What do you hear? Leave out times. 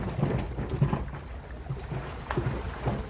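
A netful of fish thrashing at the water surface, an irregular run of splashes and sloshing.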